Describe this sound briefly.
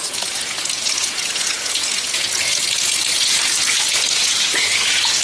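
Water from a garden hose spraying and splashing onto an elephant's leg and the wet ground, a steady hiss with many small splashes and drips.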